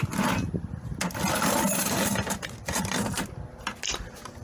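Power tools and their cords rattling, scraping and knocking against a plastic bucket as a corded reciprocating saw is lifted out, with a sharp knock about four seconds in.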